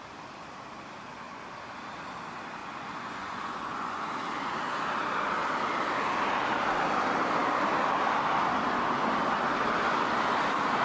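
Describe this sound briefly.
Jet airliner engines passing close by.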